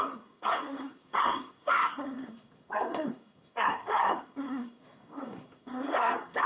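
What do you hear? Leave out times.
A small toy poodle barking in short, sharp bursts of a few barks each.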